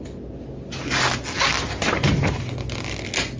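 Paper pages of an instruction booklet rustling as they are turned and folded back by hand, in a few soft swishes starting about a second in.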